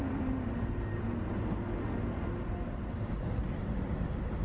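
Steady engine and road noise inside a Land Rover Defender's cabin while driving on a paved highway.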